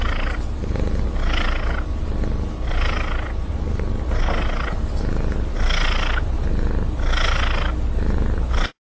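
Domestic cat purring: a steady low rumble with a breathy swell about every second and a half, cutting off abruptly about eight and a half seconds in. A few faint knocks and rubs follow.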